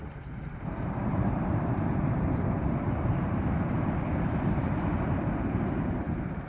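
Hot-air airships flying: a steady rushing sound that swells about half a second in and eases off near the end.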